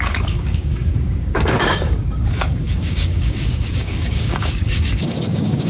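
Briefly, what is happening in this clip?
Crushed ore being shaken and worked through a 60-mesh sieve: a steady rasp of fine grit rubbing over the wire screen.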